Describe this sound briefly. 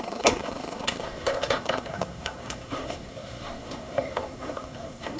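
Irregular small clicks and taps as wire push-on connectors are handled and pressed onto the spade terminals of a furnace control board.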